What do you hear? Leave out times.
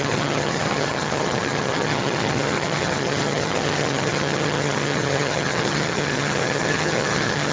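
A chainsaw cutting a fallen spruce trunk.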